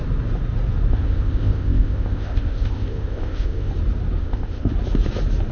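Steady low rumble of outdoor street ambience, with a few faint short ticks about four and a half seconds in.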